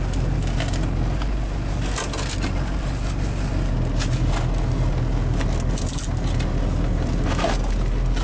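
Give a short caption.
Suzuki Samurai's 1.3-litre carburetted four-cylinder engine idling steadily during a cold start in about −20 °C, heard first from the cabin with scattered clicks over the drone.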